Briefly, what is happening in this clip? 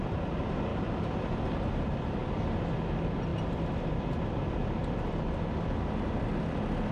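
Peterbilt 579 semi truck's diesel engine running as the truck drives slowly, a steady drone with road noise.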